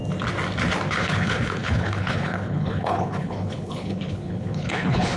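A chow chow crunching dry kibble from a plate: a quick run of crisp crunches and clicks, with one sharper click about three seconds in.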